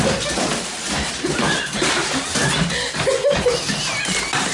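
Cardboard box scraping and rustling on a wooden floor as a Boston terrier bites and tugs at it, with a few sharp knocks and a person chuckling briefly.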